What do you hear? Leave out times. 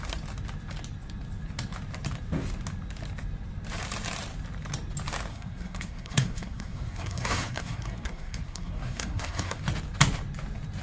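Light metallic clicks and short scrapes of mechanical seal parts being handled and worked loose by hand.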